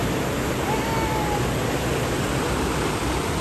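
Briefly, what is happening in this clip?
Water slide outflow rushing and churning steadily into the splash-down pool.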